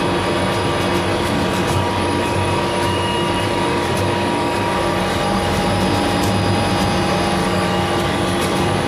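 Helicopter in flight heard from inside the cabin with the side door open: a steady whine of several held tones over a dense, unbroken rotor and engine noise.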